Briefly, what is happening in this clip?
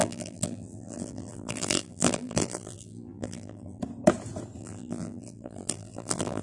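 Hard plastic kit parts clicking and knocking together as they are snapped into place and handled on a tabletop: an irregular string of sharp clicks and taps, a few of them louder knocks.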